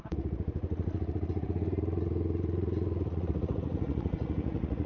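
Motorcycle engine idling with a steady, even pulse. It comes in suddenly near the start, and the revs lift slightly about two seconds in before settling back.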